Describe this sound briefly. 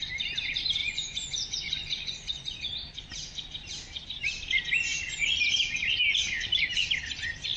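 Several songbirds singing at once in a dense, overlapping chorus of quick, high chirping notes.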